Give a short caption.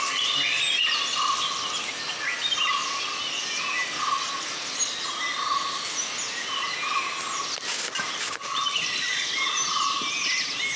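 Forest ambience of many birds calling and chirping.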